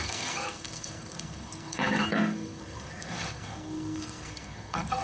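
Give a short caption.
A dosa frying on a flat pan with a low, steady sizzle. A metal spatula scrapes and knocks against the pan several times as the crisp dosa is loosened and rolled.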